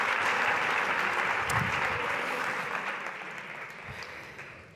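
Audience applauding, the clapping fading away steadily until it stops.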